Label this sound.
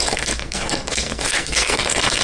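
booster pack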